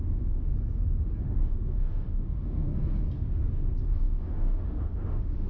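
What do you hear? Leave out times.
Passenger train car rumbling steadily along the track, heard from on board.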